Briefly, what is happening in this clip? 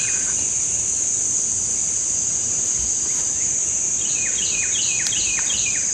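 Steady high-pitched drone of an insect chorus in a summer field.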